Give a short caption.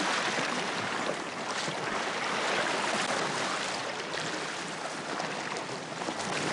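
Sea water splashing and churning as a right whale surfaces beside a small boat, with water washing along the hull.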